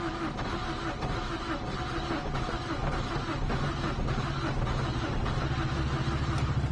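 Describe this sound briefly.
Maruti Suzuki Ritz engine cranking over and over on its starter motor without catching, a hard start after about four months standing unused.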